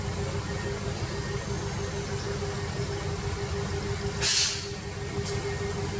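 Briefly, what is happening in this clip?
Excavator's diesel engine running steadily.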